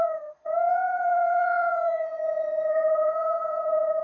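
A woman imitating a whale call with her voice, a really high hooting "oooo". One held note ends about half a second in, and after a short break a second long note follows that sinks slightly in pitch.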